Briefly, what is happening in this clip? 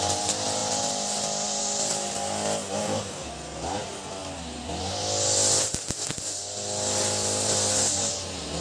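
Ogawa 26cc multi-tool brush cutter running with a nylon-line trimmer head. The engine note dips and recovers a few times as the spinning line cuts grass between concrete paving slabs, with bursts of hissing from the line.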